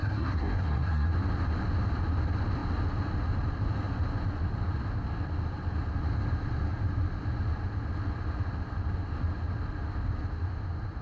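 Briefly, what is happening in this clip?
Motorcycle riding at road speed: the engine's steady drone mixed with wind rush over the bike-mounted camera, with no sudden changes.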